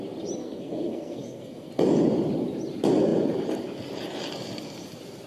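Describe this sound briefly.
A recording of fireworks played from a phone: a steady crackling rumble of bursts.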